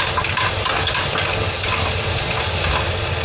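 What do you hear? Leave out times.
Green mussels in their shells sizzling in oil in a frying pan, with scattered scrapes and clicks of a spatula turning them against the pan.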